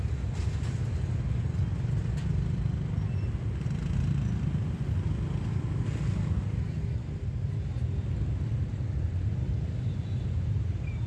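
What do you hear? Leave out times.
Passenger train carriages rolling past on the rails, with the clatter of wheels over rail joints.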